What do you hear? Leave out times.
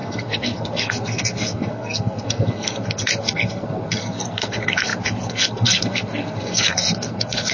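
Folded origami paper crinkling and rustling under the fingers in many short, irregular scratches, with a few sharper crackles, as the center of a paper rose is pressed down and shaped.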